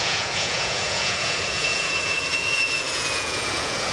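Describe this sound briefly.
Boeing 747-400's four turbofan engines on final approach.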